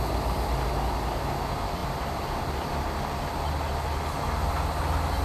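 Steady low rumble and hiss, wind buffeting the microphone beside a rippling pond. Near the end, the RC jet boat's brushless electric motor starts a rising whine as it spools up.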